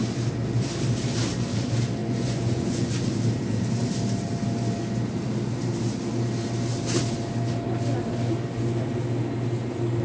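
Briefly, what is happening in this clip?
Steady low mechanical hum.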